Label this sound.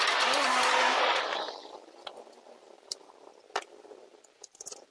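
motorcycle lift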